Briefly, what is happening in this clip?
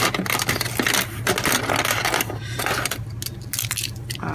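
Metal keys and key rings jingling and clinking against each other and the wire hooks of a metal key box as a set is lifted off its hook.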